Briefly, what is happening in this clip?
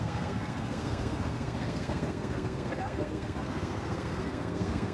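Many motorcycle engines running together in a large stopped group, at a steady loud level, with people talking among them.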